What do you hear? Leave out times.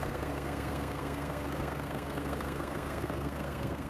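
Helicopter engine and rotor noise: a steady, loud drone with a low hum.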